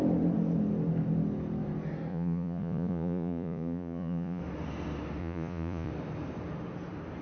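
Low steady rumble and hum of room noise in a hall with a public-address system, slowly growing fainter.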